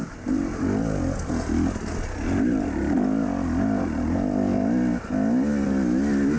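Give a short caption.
Husqvarna enduro dirt bike engine being ridden hard on rough singletrack, its revs rising and falling constantly as the throttle is opened and rolled off, with short dips between bursts.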